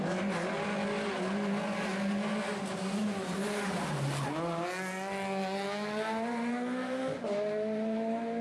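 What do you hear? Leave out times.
Peugeot 208 rally car engine revving hard through a series of passes, its pitch repeatedly climbing under acceleration and dropping at each lift and gear change.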